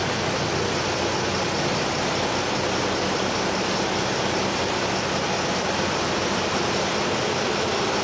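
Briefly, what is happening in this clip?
Western Star 4900 vacuum truck's diesel engine running as the truck creeps forward at low speed, under a steady rushing noise.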